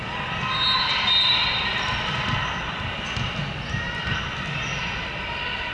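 Echoing sports-hall ambience of voices and chatter from players and spectators, with low ball thuds from the courts. A brief shrill high sound comes about a second in.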